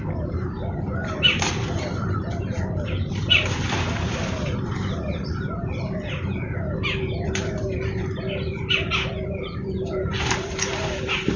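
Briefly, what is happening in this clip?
Leaves rustling and shaking several times as a nilgai tugs and tears them off a branch while browsing, with small birds chirping in the background.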